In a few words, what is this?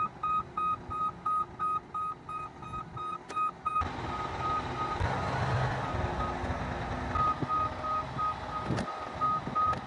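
bulldozer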